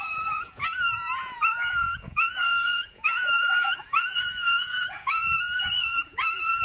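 A dog whining and crying in excitement as it jumps up to greet a person. It makes about eight high-pitched held cries in a row, each under a second long and sliding up at the start.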